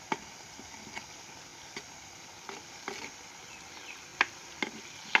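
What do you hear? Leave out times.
A ladle stirring grated raw papaya in a clay pot, knocking and scraping against the pot in about a dozen short, irregular clicks and knocks.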